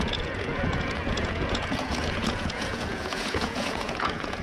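Mountain bike tyres rolling over dry fallen leaves and twigs, with a steady rustle and scattered crackles, clicks and knocks from the bikes over the rough ground. A sharper knock comes near the end.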